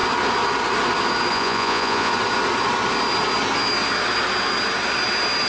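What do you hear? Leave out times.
Andis hand-held hair dryer blowing steadily, a loud even rush of air with a thin high whine from the motor.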